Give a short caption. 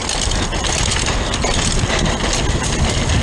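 Rockrider 540S mountain bike descending a dirt singletrack at speed: tyres rolling over dirt and small stones, with the bike rattling and many sharp clicks and knocks over a steady low rumble.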